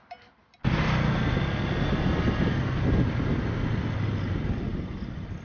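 Motorcycle engine running and wind noise while riding along a road, starting abruptly about half a second in after a brief quieter moment, then slowly dropping in level toward the end.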